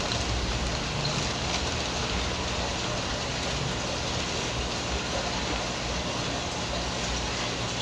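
Steady aquarium water noise: bubbling and splashing from air-stones and filter returns in the display tanks, over a low steady hum of pumps.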